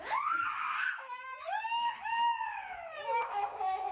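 A young child squealing in long, high-pitched, gliding cries, two big ones in the first three seconds, with shorter squeals after.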